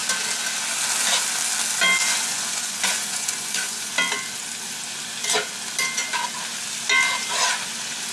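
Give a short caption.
Sliced mushrooms sizzling in butter and oil in a cast-iron skillet, under a steady hiss. A metal spatula scrapes and knocks against the iron pan over and over as they are turned, some knocks ringing briefly.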